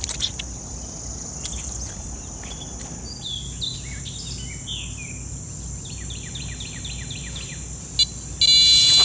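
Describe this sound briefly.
Steady high-pitched insect chorus with birds chirping in short repeated notes.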